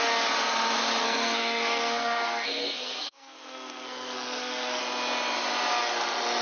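Benchtop jointer-planer running as a scrap-wood board is fed over its cutterhead to plane the face: a steady machine noise with a motor whine. It cuts off suddenly about halfway through and then builds back up over a couple of seconds.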